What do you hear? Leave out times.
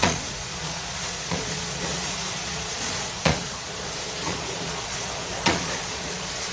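Diced carrots, ground meat and hot dog sizzling in a frying pan as they are stirred with a wooden spatula.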